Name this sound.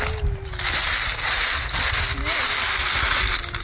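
voice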